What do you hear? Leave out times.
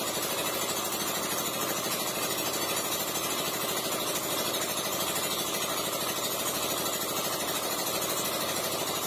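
Engine aboard a bamboo outrigger fishing boat running steadily, with a fast, even pulse.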